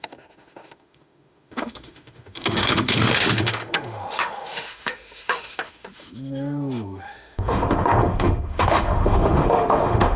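RV door window frame and glass clattering as they slip out of the door opening and are grabbed, with a startled voice crying out. From about two-thirds of the way in, the same fumble plays again slowed down, deeper and duller.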